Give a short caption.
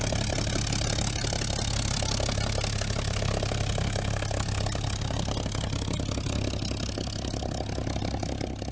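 Supermarine Spitfire's V-12 piston engine running at a low taxiing idle.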